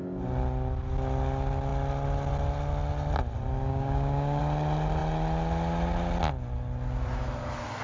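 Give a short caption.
Volkswagen Golf 7 GTI's 2.0-litre turbocharged four-cylinder breathing through a REMUS aftermarket exhaust, accelerating hard through the gears.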